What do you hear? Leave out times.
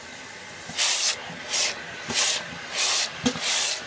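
Red-hot steel hammerhead quenched in a bucket of water to harden it, hissing steadily.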